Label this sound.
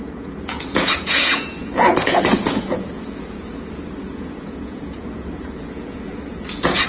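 tape wrapping machine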